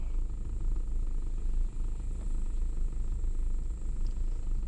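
Car engine idling, a steady low rumble heard inside the cabin.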